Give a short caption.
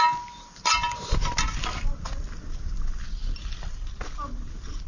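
A steel masonry tool striking a hollow concrete block.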